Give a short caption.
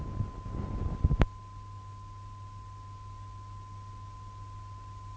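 A steady pure test tone at about 1 kHz over a low mains hum on an old film soundtrack.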